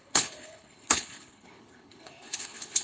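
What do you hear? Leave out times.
Machete chopping through plant stalks and vines.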